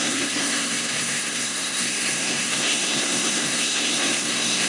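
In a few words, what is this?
hammer, spray can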